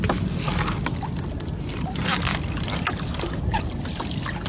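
Sea water sloshing against a small boat's hull, with scattered light clicks and rustling as a fishing net is handled over the side, and one sharp click about three seconds in.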